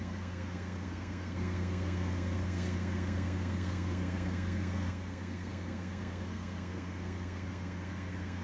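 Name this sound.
rail grinder engine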